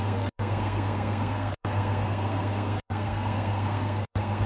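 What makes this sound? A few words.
hum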